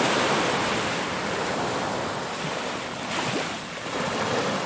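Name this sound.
ocean waves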